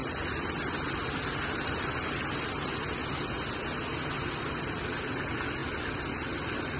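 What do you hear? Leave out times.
Ready-mix concrete truck's diesel engine running steadily, its drum turning to discharge concrete down the chute.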